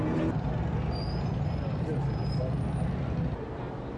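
City street traffic noise: a steady low engine rumble with people's voices mixed in. The rumble drops off about three and a half seconds in.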